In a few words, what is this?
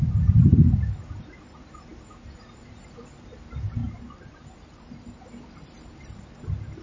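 lottery ticket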